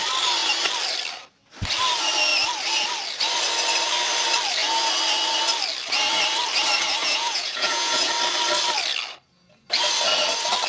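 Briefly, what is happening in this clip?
Handheld power grinder scouring rust and brake dust off a drum-brake backing plate, cleaning the pads where the brake shoes ride: a steady, wavering motor whine over a scraping hiss.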